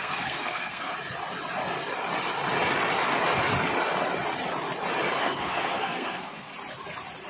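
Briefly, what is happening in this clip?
Rain squall at sea.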